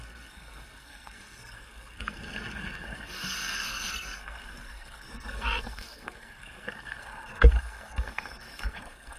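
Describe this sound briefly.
Scuba diver breathing through a regulator underwater.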